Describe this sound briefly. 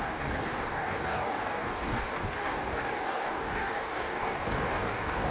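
Steady rush of wind on the microphone and tyre noise from a bicycle riding on a wet street.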